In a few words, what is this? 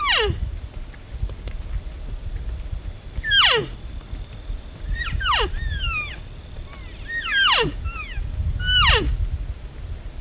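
elk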